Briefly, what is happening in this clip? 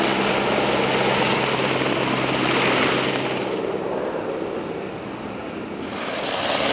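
Firefighting helicopter flying with a water bucket slung beneath it: steady rotor and turbine noise.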